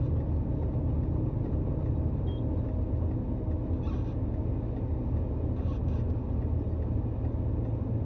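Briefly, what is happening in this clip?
Heavy vehicle engine running steadily at idle.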